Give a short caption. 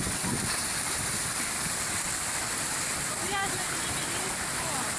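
Small waterfall pouring over rock ledges into a shallow stream, a steady splashing rush of water.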